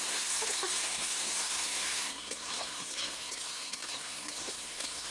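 Chopped tomatoes and onions sizzling in hot mustard oil in a steel kadhai, with a flat metal spatula stirring and scraping against the pan. The sizzling drops a little a bit over two seconds in.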